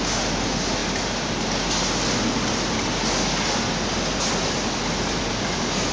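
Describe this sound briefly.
Loud, steady rushing noise that stays even throughout, with no distinct knocks, rhythm or voices.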